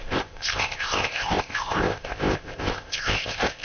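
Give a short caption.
Thin, hollow ice cubes being bitten and chewed close to the microphone: a dense, irregular run of brittle cracking and crunching.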